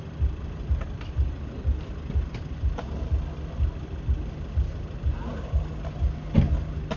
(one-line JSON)
{"title": "Escher Wyss, Zürich, Sound and the City - Sound and the City #13", "date": "2012-07-18 20:40:00", "description": "Mischnutzung einer urbanen Brache: Freizeitverhalten (Zirkus, Skating-Park), Indivualverkehr (Entsorgung von Abfall), umgeben von Verkehrs- und Naturgeräuschen (Grillen). An der stadtseitigen, der Pfingstweidstrasse zugewandten Ecke der Stadionbrache Hardturm befindet sich eine freistehende Betonwand. Sie dämmt und streut die Verkehrsgeräusche der vielbefahrenen Strasse. In den Vordergrund geraten die Geräusche einer Skating-Anlage. Im Hintergrund sind Musik und Publikumsgeräusche eines temporär angesiedelten Zirkus zu hören: Ein Auto fährt heran, um Müll zu entsorgen, die Tür wird zugeschlagen. Es entsteht eine stark schizophonisch eingefärbte Atmosphäre.\nQuellen: Auto, Strassenlärm, Musik, Applaus, Skateboard, Stimmen, Rufe, Grillen\nSonic Effects: anamnesis, drone, metamorphosis, repetition, schizophonia\nArt and the City: Karsten Födinger (Untitled, 2012)", "latitude": "47.39", "longitude": "8.51", "altitude": "401", "timezone": "Europe/Zurich"}